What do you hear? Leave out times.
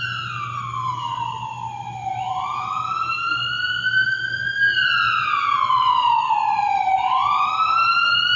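Ambulance siren wailing.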